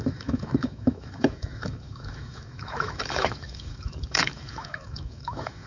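Water sloshing and dripping as a clump of waterweed is hauled up out of the water beside a small wooden boat, with scattered sharp knocks and splashes; the two loudest knocks come about a second and a half and four seconds in.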